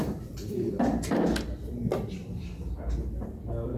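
Low voices in a small room with a few sudden knocks on a table: a louder, thudding burst just after a second in and a sharp click about two seconds in.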